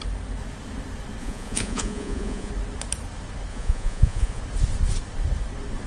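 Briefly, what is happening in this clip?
Computer mouse and keyboard clicks: about a dozen scattered sharp clicks, several in quick pairs, over a low steady background hum.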